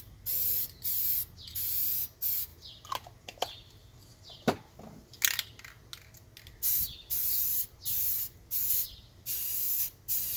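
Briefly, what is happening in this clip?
Aerosol spray paint cans hissing.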